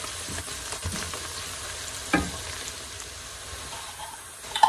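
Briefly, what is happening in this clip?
Sliced onions, green chillies and fresh coriander sizzling in hot oil as a wooden spatula stirs them around a nonstick pan. A steady frying hiss with scattered small clicks and a few sharp knocks.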